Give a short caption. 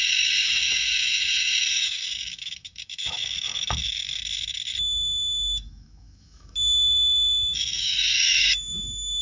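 Rotem RAM Gene-1 radiation meter held against pitchblende uranium ore: first a continuous high buzz.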